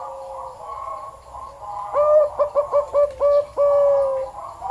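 Zebra dove cooing: a quick run of about seven short staccato notes starting about two seconds in, ending in one longer drawn-out note. Softer bird calls sound behind it.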